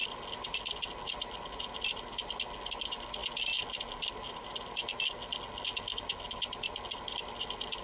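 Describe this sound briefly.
Running power inverter: a steady high whine with fast, irregular crackling.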